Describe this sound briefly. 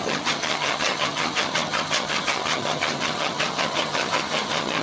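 Hitachi EX200 excavator's diesel engine and hydraulics running steadily.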